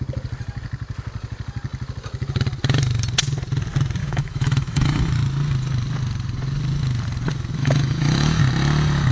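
Off-road vehicle engine running at low revs with an even chug, then revved hard about two and a half seconds in and labouring, its pitch wavering up and down. A single sharp knock comes just after the revving starts, and rougher noise builds near the end.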